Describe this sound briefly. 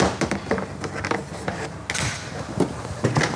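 Irregular light knocks and clicks of a person moving about a workshop and handling things on a workbench.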